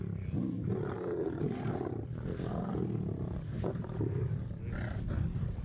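Lions growling at one another as they feed together on a carcass, a continuous low rough rumble.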